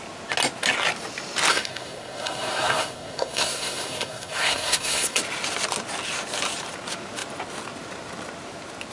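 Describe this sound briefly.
Stapler driving staples through paper and card.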